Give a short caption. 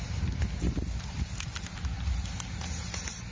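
Wind buffeting the microphone: an uneven, gusty low rumble with a steady low hum beneath it, and a few faint clicks.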